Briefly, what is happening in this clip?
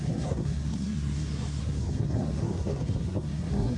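Light piston-engine propeller plane running steadily at low power as it taxis on the ground.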